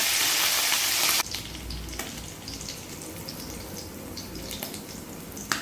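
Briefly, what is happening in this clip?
Fish frying in a pan of hot cooking oil, a loud, steady sizzle.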